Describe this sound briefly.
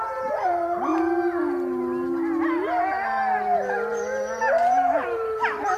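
A pack of grey wolves howling in chorus, several voices overlapping and gliding up and down in pitch.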